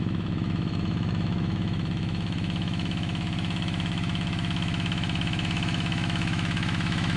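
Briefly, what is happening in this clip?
Yanmar single-cylinder diesel engine of a two-wheel hand tractor running steadily under load while plowing a flooded rice paddy.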